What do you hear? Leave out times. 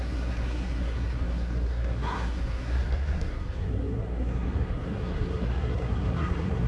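Steady low rumble of wind and road noise picked up by a camera on a moving bicycle.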